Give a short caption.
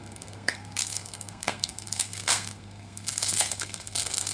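Small clear plastic packet crinkling and crackling in the hands as it is opened to get a little hair clip out.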